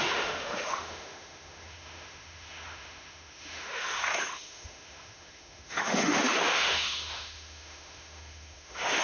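Small waves lapping on a sandy beach at the water's edge: four soft washes that swell and fade, the loudest about six seconds in.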